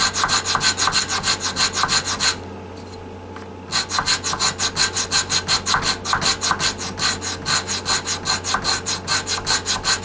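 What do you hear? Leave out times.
80-grit sandpaper on a flat Lexan block rubbed rapidly back and forth across the wooden heel of a guitar neck, a dry rasping scrape. It comes in four long runs of strokes with short pauses between. The heel is being sanded down for a neck reset.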